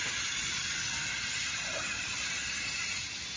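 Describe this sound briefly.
Loud, steady hiss of pressurized gas escaping at a cylinder filling head.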